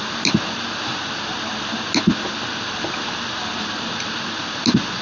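Computer mouse clicking faintly: three quick double clicks about two seconds apart, with one more small click near the end, as the on-screen pen tool is re-selected after it stopped working.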